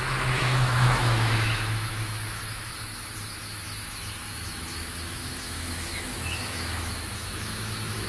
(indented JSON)
{
  "title": "Shuangxi Park, Taipei - Early in the morning",
  "date": "2012-06-23 05:00:00",
  "description": "Shuangxi Park and Chinese Garden, Sony PCM D50 + Soundman OKM II",
  "latitude": "25.10",
  "longitude": "121.53",
  "altitude": "18",
  "timezone": "Asia/Taipei"
}